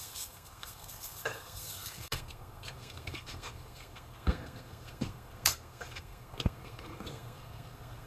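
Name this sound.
switch plate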